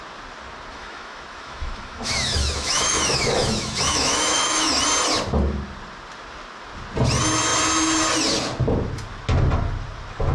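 Cordless drill running in two long pulls of the trigger. Its motor whine climbs in pitch as it speeds up, then holds. The first run starts about two seconds in and lasts about three seconds, the second starts about seven seconds in and is shorter, and short bursts follow near the end.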